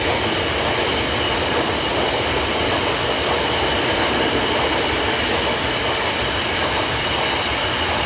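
Rake of loaded biomass hopper wagons on a freight train rolling past on the track, a steady rumble and rattle of wheels on rails.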